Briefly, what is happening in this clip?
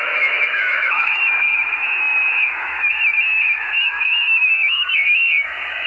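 Shortwave radio receiver hissing with static as it scans across frequencies.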